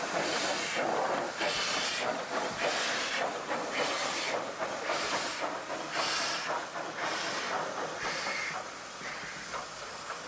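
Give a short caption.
South African Railways GMAM Garratt steam locomotive moving slowly past with a steady hiss of steam.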